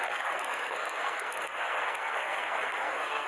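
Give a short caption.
Surf washing and splashing over shore rocks as a steady hiss of moving seawater.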